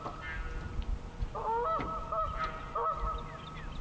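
Geese honking: a run of about four short honks, starting about one and a half seconds in.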